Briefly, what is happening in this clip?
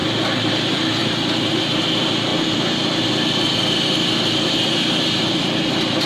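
Small petrol engine driving a mini compost shredder at a steady running speed, with its blades chopping green plant stalks fed into the hopper.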